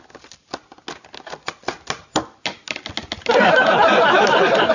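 Sharp, irregular clicks and taps of a parrot's beak on a clear plastic clamshell container, about three a second. About three and a half seconds in, a loud, rough, continuous noise takes over as the bird comes up against the microphone.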